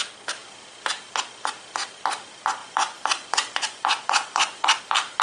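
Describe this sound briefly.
Chalk tapping and stroking on a black chalkboard as stars are dotted in.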